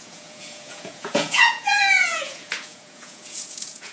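Wooden office door swinging shut on its closer, giving one smooth, falling creak of about a second, with a few light knocks around it.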